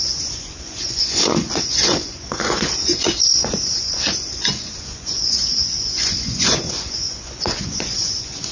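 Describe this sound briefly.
Insects trilling in a steady high band that swells now and then, over scattered crackles and snaps of dry leaves, soil and mushroom stems as termite mushrooms are pulled up by hand from the forest floor.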